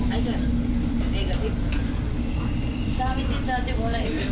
Soundscapes > Urban
250807 102101 PH Travelling in MRT through Manila
Traveling in lRT (light rail transit) through Manila (binaural, please use headset for 3D effects). I made this binaural recording in a new model of train travelling on LRT (light rail transit) through Manila (Philippines), from Libertad station to Monumento station. One can hear passengers chatting, the doors of the train opening and closing, the buzzer when the doors close, voices announcements, and more. At the end of the file, I exit to the train station. Recorded in August 2025 with a Zoom H5studio and Ohrwurm 3D binaural microphones. Fade in/out and high pass filter at 60Hz -6dB/oct applied in Audacity. (If you want to use this sound as a mono audio file, you may have to delete one channel to avoid phase issues).
ambience, announcements, atmosphere, binaural, buzzer, children, doors, field-recording, horn, kids, LRT, Manila, men, noise, noisy, passengers, people, Philippines, platform, police-siren, public-transportation, soundscape, station, train, voices, women